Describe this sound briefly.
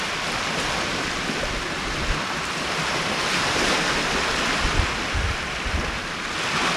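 Wind blowing across the microphone on an open shore.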